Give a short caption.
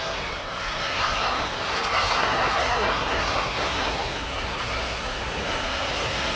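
Twin-engine jet airliner on the runway at takeoff.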